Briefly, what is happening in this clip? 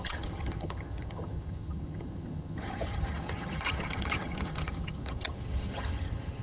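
Low steady hum of a boat's motor, with four sharp clicks spread through.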